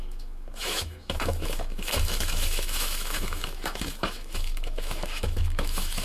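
Shrink-wrapped 2017 Bowman's Best baseball card box being torn open by hand: plastic wrap crinkling and tearing, busier from about two seconds in, with a few sharp snaps.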